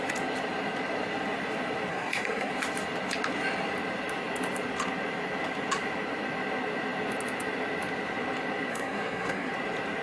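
Scattered sharp clicks from a Logitech Anywhere MX mouse being tested after its click micro switches were replaced: the battery being fitted near the start, then the buttons being pressed. A steady electrical hum runs underneath.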